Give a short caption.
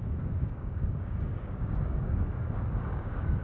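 Jet airliner on approach heard from outdoors: a steady low rumble.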